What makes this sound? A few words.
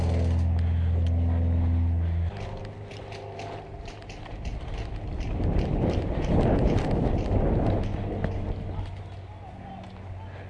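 airsoft gun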